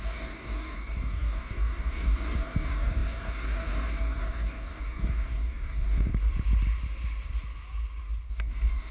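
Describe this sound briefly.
Wind buffeting the microphone of a skier's point-of-view camera during a downhill run, a heavy rumble mixed with the steady hiss of skis sliding over snow.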